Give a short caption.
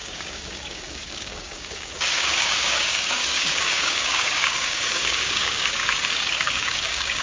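Battered chicken wings deep-frying in hot oil in a kadai.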